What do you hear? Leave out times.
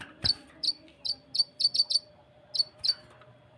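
A cucak kinoi (blue-masked leafbird) sings rapid-fire 'tembakan' notes.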